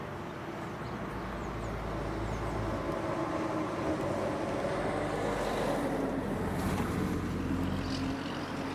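A road vehicle driving past, its engine and tyre noise swelling to a peak about five and a half to seven and a half seconds in.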